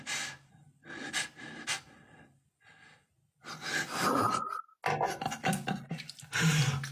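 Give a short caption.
A person laughing breathlessly in wheezing, gasping bursts.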